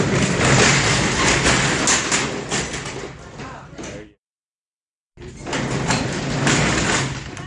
Sound effects > Vehicles
A semi-truck trailer unlatching, sliding open and close with latch.